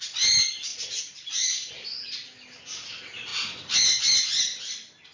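Caged parrot-family birds squawking: loud, harsh calls come several times, with softer chattering between them.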